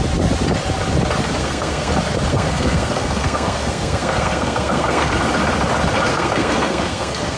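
Cat 312E excavator's C4.4 diesel engine running while the machine travels on its tracks, with the tracks' irregular knocking over the steady engine noise.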